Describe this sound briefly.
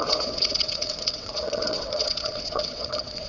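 Underwater ambience: a steady watery hiss with many small crackling clicks throughout.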